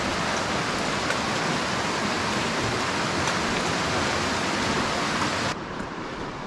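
Steady rush of flowing water, like a mountain river or stream. About five and a half seconds in it cuts abruptly to a quieter, duller rush with a few faint ticks.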